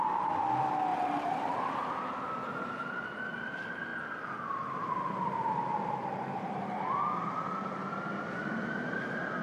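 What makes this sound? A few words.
siren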